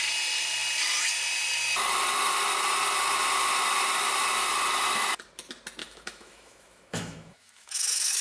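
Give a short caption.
Steel knife blank being shaped, in several cuts. First it is pressed against a running Bernardo BDSM 150N belt sander.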